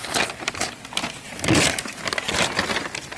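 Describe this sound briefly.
Crumpled newspaper packing rustling and crinkling as hands pull it about in a plastic tub.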